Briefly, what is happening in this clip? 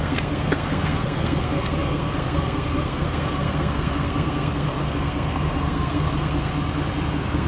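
Pickup truck engine idling steadily.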